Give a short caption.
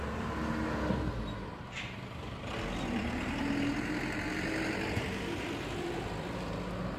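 A motor vehicle going by: its engine noise swells.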